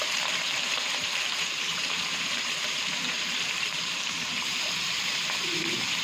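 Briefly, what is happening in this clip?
Marinated chicken pieces sizzling in hot oil in a non-stick kadai as more pieces are laid in one by one: a steady frying hiss.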